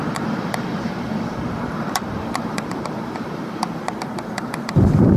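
Steady, slowly fading rumble of a receding SNCB electric multiple unit, with sharp scattered clucks and ticks from a stiff, rusted tripod head as it pans. Near the end a much louder, gusty low noise cuts in.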